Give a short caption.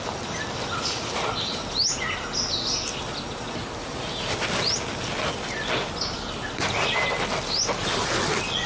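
Small birds chirping in short rising and falling calls, with scattered sharp crackles and rustles of plants being brushed through and picked.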